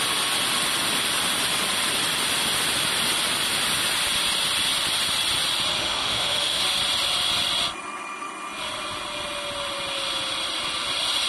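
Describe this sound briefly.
Home-built jet engine running with a loud, steady rushing noise and a thin whine that glides slowly lower in pitch.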